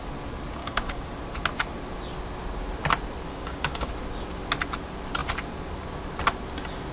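Computer keyboard being typed on: about a dozen separate, irregularly spaced keystrokes.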